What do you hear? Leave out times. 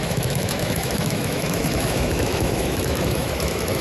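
N-scale model freight train's boxcars rolling along the track: a steady low rumble with a rapid, uneven run of light clicks and rattles from the small wheels on the rails.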